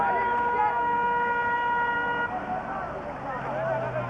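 A vehicle horn sounding one long, steady note that cuts off about two and a half seconds in, with voices chattering behind it.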